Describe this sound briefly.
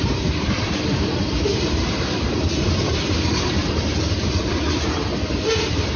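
Freight train tank cars rolling past close by: a steady rumble of steel wheels on the rails.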